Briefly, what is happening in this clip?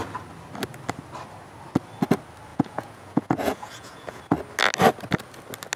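Knife chopping vegetables on a cutting board: irregular sharp taps.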